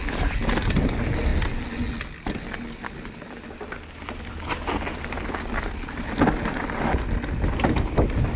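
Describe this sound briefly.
ProPain Tyee mountain bike ridden down a dirt trail: tyres rumbling over the ground, frame and parts rattling with frequent knocks, and wind noise on the action-camera microphone.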